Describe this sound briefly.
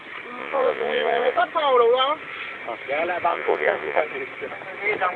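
People's voices talking and calling out, with no other sound standing out.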